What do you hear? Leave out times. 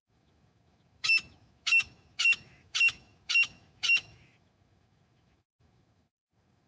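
Grey francolin calling.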